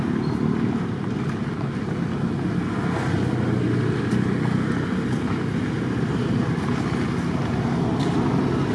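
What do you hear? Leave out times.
Steady road traffic noise.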